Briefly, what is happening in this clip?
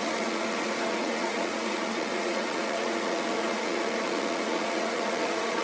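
Steady hum of a running motor or fan in a woodshop, even in level with several fixed pitches, plus a few faint light ticks.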